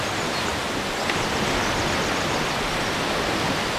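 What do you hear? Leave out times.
Small waves breaking and washing over a flat sandy beach.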